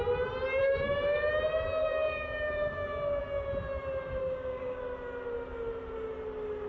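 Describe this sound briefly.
Outdoor tornado warning siren wailing, sounding a tornado warning.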